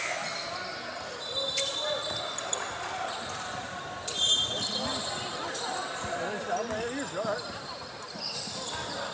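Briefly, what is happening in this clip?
Basketball game on a hardwood gym court: the ball bouncing, sneakers giving short high squeaks, and players and spectators calling out, all echoing in a large hall.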